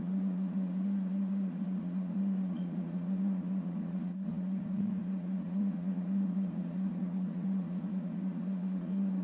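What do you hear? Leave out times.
A steady low humming tone that holds one pitch without changing, with a few faint clicks now and then.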